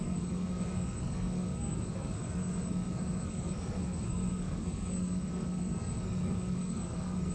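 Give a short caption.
Onboard sound of an electric radio-control plane in flight: a steady propeller drone with a fainter higher motor whine over wind rush.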